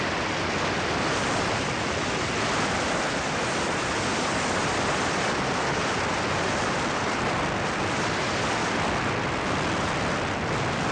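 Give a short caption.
Steady rushing wind on an exterior car-mounted camera's microphone while the car drives at track speed, with tyre and road noise beneath. The rush holds an even level throughout, with no clear engine note standing out.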